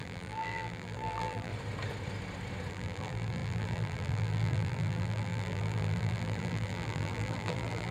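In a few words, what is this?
speeder engine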